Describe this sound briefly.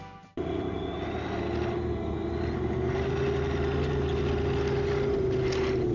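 Heng Long 1/16-scale M41A3 Bulldog RC tank driving, its electric drive motors and gearboxes whining steadily over a low hum, the whine rising and dipping as it changes speed.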